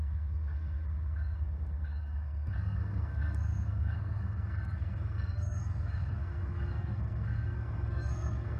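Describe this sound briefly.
Diesel locomotives of a CSX freight train, a GE ES44AC-H and a GE AC44CW, working as the train pulls out.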